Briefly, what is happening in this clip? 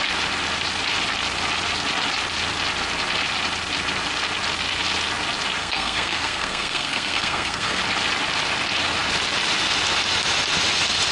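Fish cakes frying in hot oil in a skillet.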